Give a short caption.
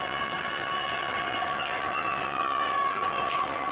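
Designed sci-fi horror drone: a steady high mechanical hum under several held tones.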